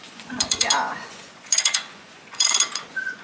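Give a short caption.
Socket ratchet wrench clicking in about five quick bursts of rapid ticks as it is swung back and forth to undo a bolt on a mini excavator's panel.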